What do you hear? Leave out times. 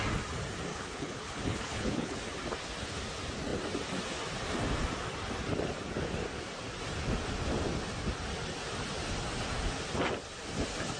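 Tropical cyclone wind and heavy rain, with gusts buffeting the phone's microphone in uneven sharp surges.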